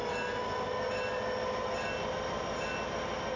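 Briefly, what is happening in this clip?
A GP39RN diesel locomotive running as the train draws closer.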